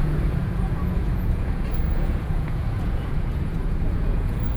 Taoyuan - Soundwalk
Street in the Station area, Sony PCM D50 + Soundman OKM II
Taoyuan County, Taiwan, August 2013